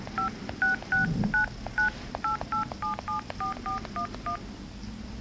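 iPhone 6 Phone-app keypad playing touch-tone (DTMF) beeps as digits are tapped in: about fourteen short two-note beeps over nearly five seconds, coming in pairs for repeated digits. A single click follows near the end.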